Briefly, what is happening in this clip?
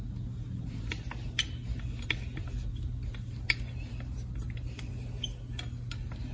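A driver turning out the cylinder screws of a two-stroke engine: scattered light metallic clicks and ticks as the tool works the screws.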